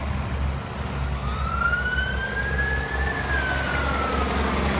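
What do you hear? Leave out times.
Emergency vehicle sirens: a wail sweeping slowly up and down several times.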